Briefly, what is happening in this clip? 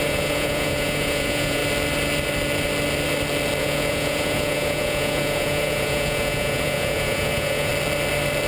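Electric motor and propeller of a foam RC plane running at steady throttle, heard from the onboard camera: a constant hum of several steady tones over a rush of air.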